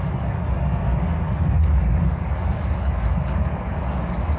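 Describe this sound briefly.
Cabin noise of an electric passenger train running along the line: a steady low rumble with faint scattered clicks and rattles.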